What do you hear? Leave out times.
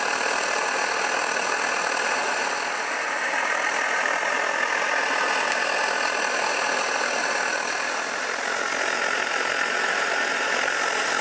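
Svea 123R white-gas stove burning at full pressure: a loud, steady burner hiss that swells slightly a few times. The brass tank has warmed and pressurised itself, so vaporised fuel feeds a strong blue flame.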